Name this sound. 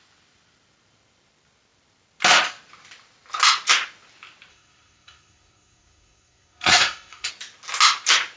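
airsoft pistol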